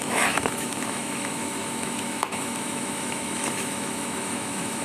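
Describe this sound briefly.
Steady background hiss.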